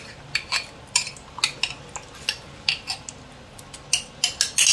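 Metal spoon clicking and clinking against a glass canning jar while black beans are scooped out into a slow cooker. A few light clicks at first, then a quick run of clinks near the end.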